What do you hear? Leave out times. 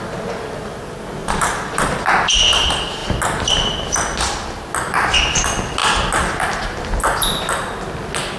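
Table tennis rally: the ball striking rubber paddles and bouncing on the table in quick, sharp pings.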